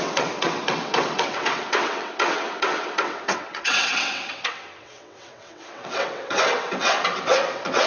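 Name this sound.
hammer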